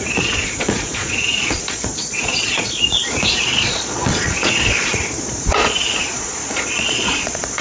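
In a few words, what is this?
insects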